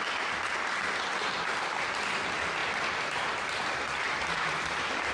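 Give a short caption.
Audience applauding in a concert hall.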